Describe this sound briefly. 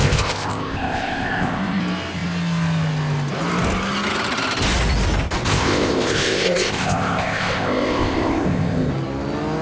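Motorcycle engines racing, their pitch rising and falling as the riders rev and shift.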